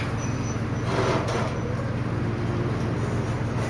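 A steady low mechanical hum, with a short burst of rattling noise about a second in.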